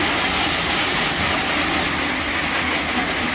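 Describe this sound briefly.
Hailstorm.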